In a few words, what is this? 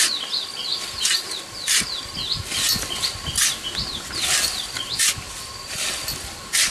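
shovel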